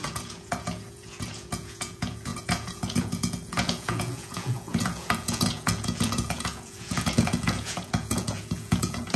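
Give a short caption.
Popcorn kernels popping in a hot, glass-lidded pan.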